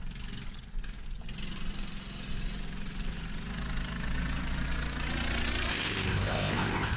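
Small engine of a ride-on vehicle running steadily as it drives across the lawn toward the microphone, growing louder and passing close about five and a half to six and a half seconds in.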